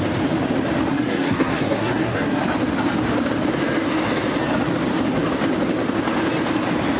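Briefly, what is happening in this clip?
BNSF double-stack intermodal train led by GE ES44C4 diesel-electric locomotives approaching and passing.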